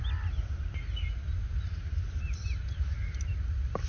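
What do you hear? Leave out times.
Steady low wind rumble on the microphone in an open field, with faint, scattered bird chirps and a few soft clicks.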